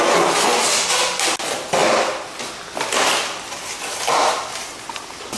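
Cardboard box being handled and cut with a kitchen knife: scraping and rustling, with a few sharp knocks, the loudest about four seconds in.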